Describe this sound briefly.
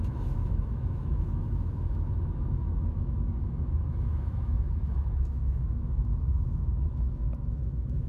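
Car cabin noise while driving: a steady low rumble of engine and tyres on the road, heard from inside the car.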